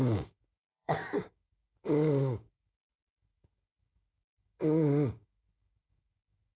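A woman's voice making four short vocal sounds, each under a second, separated by pauses.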